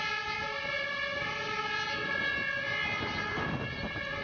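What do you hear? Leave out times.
German two-tone emergency siren (Martinshorn) on a Scania fire-brigade rescue crane truck, switching back and forth between a low and a high note in a steady rhythm. A steady high tone runs under it, with truck engine and traffic noise below.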